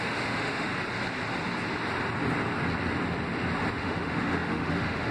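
Kawasaki R160B subway train running through a tunnel: a steady roar of wheels on rail and rushing air, even in level throughout.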